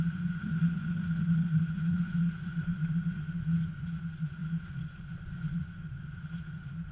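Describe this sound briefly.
Car driving on a gravel road.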